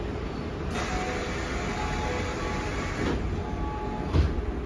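Toei Oedo Line 12-600 series subway car's door chime sounding its short, lower-pitched tones while the sliding passenger doors close. The doors shut with a sharp thud about four seconds in, over the steady hum of the stopped train.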